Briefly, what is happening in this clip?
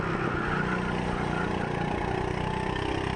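Briggs & Stratton LO206 four-stroke kart engine heard onboard at racing speed, its pitch rising as it accelerates and falling as the driver lifts for corners.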